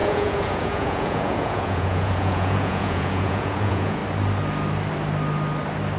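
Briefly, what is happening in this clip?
A steady low engine hum over a constant noisy background.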